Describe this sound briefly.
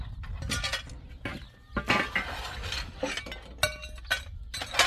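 A series of irregular sharp knocks and clinks of hard objects being struck or handled, about a dozen spread out over the stretch, over a steady low rumble.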